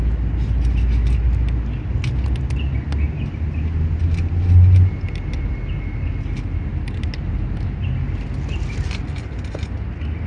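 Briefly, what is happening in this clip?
Outdoor background noise: a steady low rumble with scattered light clicks and crunches.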